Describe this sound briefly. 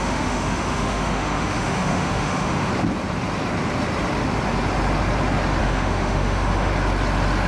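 Heavy diesel construction machinery running steadily, with a deep engine hum and a thin high whine at times.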